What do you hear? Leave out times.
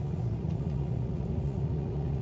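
Front-end loader's diesel engine running steadily as the machine drives.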